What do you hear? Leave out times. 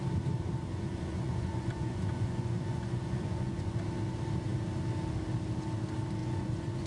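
Cabin noise of a Boeing 757-200 taxiing, heard from a seat over the wing: the jet engines running at low thrust with a deep rumble and a steady whine.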